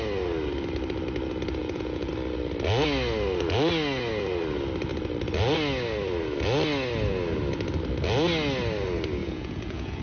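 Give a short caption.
FarmMac F660 chainsaw, a Stihl 660 clone with a big two-stroke engine. It idles with a string of short throttle blips.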